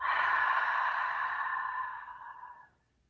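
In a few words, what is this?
breathing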